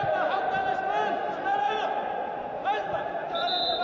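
Indoor wrestling arena ambience: indistinct voices and shouts carrying through the hall, over a steady tone, with a higher steady tone coming in near the end.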